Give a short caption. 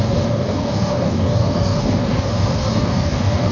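Steady jet airliner cabin noise in flight: a constant low rushing drone of engines and airflow, with a steady humming tone over it.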